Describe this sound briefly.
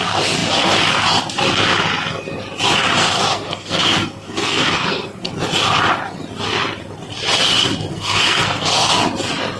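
Bare hand mixing and squeezing mashed potato with cornflour and breadcrumbs on a plate.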